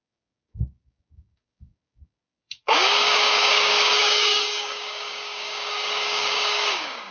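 Parkside PALP 20 A1 cordless air pump starting suddenly about two and a half seconds in and running flat out, a loud rush of air with a steady whine over it, around 99 dB on a sound level meter held beside it. It is switched off about six and a half seconds in and winds down with a falling whine. A few light clicks of the pump being handled come before it starts.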